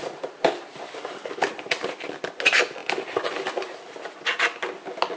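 Cardboard box being folded and worked by hand: irregular rustles, scrapes and small taps as a tab is pushed at a slot that won't go in.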